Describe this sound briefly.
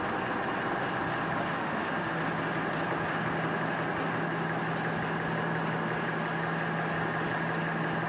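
Automatic napkin folding and packing machinery running.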